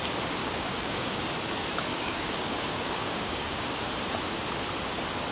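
Steady, even rushing hiss with a few faint ticks.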